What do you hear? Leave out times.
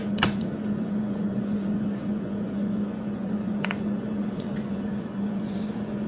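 Steady machine hum with a low droning tone.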